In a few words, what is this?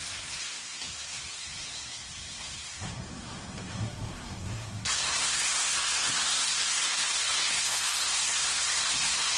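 frying pan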